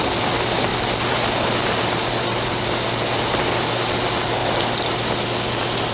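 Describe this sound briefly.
Honda Gold Wing motorcycle cruising at steady highway speed: constant wind rush over the windscreen with a steady low engine and road hum underneath.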